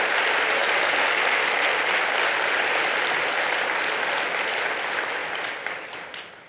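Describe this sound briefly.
Audience applauding.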